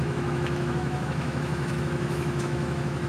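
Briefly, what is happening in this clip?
Heavy-equipment diesel engine running steadily at a hydraulic static pile driver, with scattered sharp clicks and knocks over the drone.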